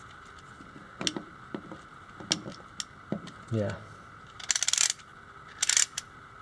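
A few light clicks of 3D-printed plastic parts being handled, then three short runs of rapid clicking from a 3D-printed plastic one-way ratchet as the spring drum's shaft is turned, its little teeth snapping over the ratchet.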